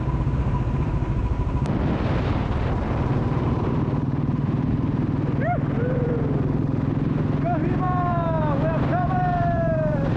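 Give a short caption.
Motorcycle engine running while riding along the road, its note shifting in steps several times.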